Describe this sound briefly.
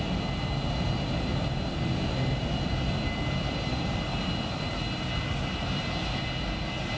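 Jet engine of a jet-powered semi truck running with a steady high whine over a heavy rumble.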